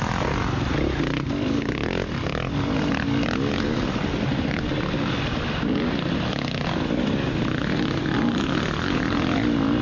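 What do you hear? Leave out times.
Off-road dirt bike engine being ridden hard, its pitch rising and falling constantly as the throttle is worked on and off over rough trail, heard close up from the rider's own bike.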